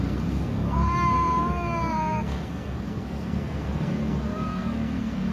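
Ginger cat giving one long, drawn-out meow about half a second in, begging to be fed, then a brief faint call near the end, over a steady low rumble.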